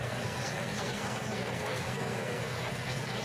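Steady low rumble and hiss of outdoor background noise, with faint voices in the crowd.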